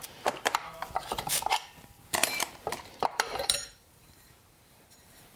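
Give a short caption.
Metal clinks and clatter as a lawn mower engine's loosened flywheel is lifted off the crankshaft and set down on the workbench among tools.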